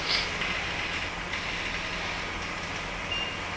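Steady low mechanical hum over a constant background noise.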